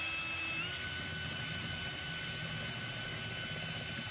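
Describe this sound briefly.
Electric drill spinning a twist bit held sideways against a plastic trim cover, cutting a small notch into its edge.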